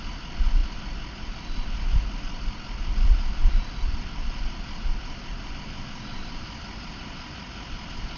The College of New Jersey, Pennington Road, Ewing Township, NJ, USA - Outside ambience Next to the AIMM Building at TCNJ
Outside ambience, a truck is running next to the student center. Crickets are chirping